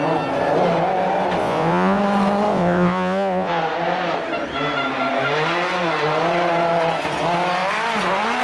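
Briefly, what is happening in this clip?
Rally car engine revving hard through a tight bend, its pitch climbing and dropping again and again with the throttle and gear changes.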